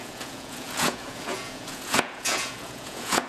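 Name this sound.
knife chopping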